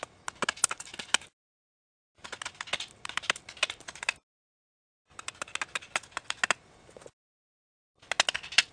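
Bushcraft knife blade cutting down the wood of a spoon blank braced on a chopping block: crisp clicking and crackling as wood fibres are shaved. It comes in four strokes or runs of about two seconds each, with about a second of silence between them.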